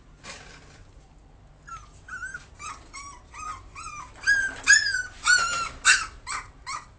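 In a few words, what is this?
puppy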